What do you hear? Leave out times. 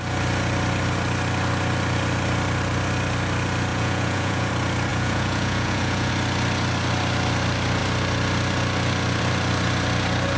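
Portable generator engine running steadily.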